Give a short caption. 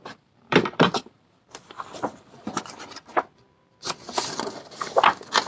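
Sheets of paper being picked up and handled.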